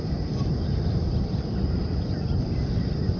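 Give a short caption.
A steady high-pitched insect drone over a low, uneven rumble.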